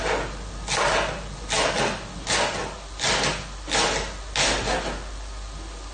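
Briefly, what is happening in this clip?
Chef's knife slicing spring onions on a plastic cutting board.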